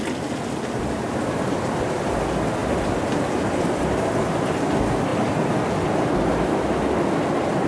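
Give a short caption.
Heavy downpour: rain falling hard in a steady, loud hiss that does not let up.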